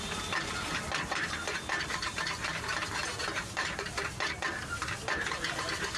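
Metal spatula scraping and clattering against a wok as food is stir-fried over a gas flame, with steady sizzling underneath. The scrapes come quickly and irregularly throughout.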